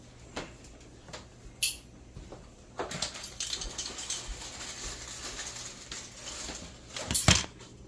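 Beaten eggs poured into a hot frying pan and sizzling, with a fork clinking and scraping against the bowl as it is emptied. Two louder knocks come near the end.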